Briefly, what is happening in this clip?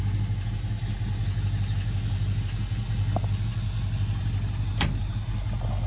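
1956 Ford F100 custom pickup's engine idling steadily through its exhaust, with a low, even note.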